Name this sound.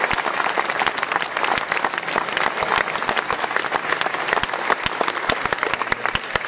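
applause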